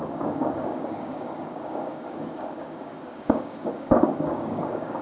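Distant fireworks salute shells bursting with deep booms. One bang comes just after the start and two more come about half a second apart some three and a half seconds later. Each is followed by a rolling rumble, with a continuous low rumble of the display between them.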